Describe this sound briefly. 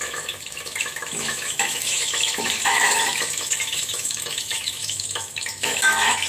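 Whole spices sizzling and crackling in hot oil and ghee in a stainless steel pressure cooker.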